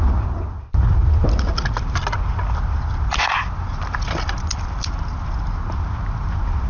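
Small kindling campfire of split wood sticks catching and burning, crackling with a few sharp pops, the loudest about halfway through, over a low rumble. The sound cuts out briefly about half a second in, then resumes.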